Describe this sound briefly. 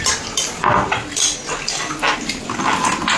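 Close-up eating sounds of a purple frozen slush: a metal spoon scraping and clinking against a tall glass, with wet slurping and squelching as the icy jelly is sucked off the spoon, in irregular bursts.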